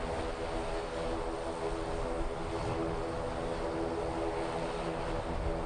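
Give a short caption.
Turboprop aircraft's propellers and engine running, a steady droning hum of several tones over a low rumble that grows slowly louder.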